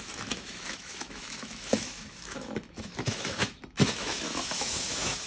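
Plastic mailer bag crinkling and rustling as a cardboard shoebox is slid out of it, with a few sharp knocks and a longer rustle starting about three and a half seconds in.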